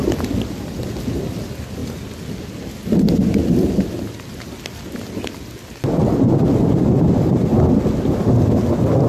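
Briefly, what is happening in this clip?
Rain falling in a forest.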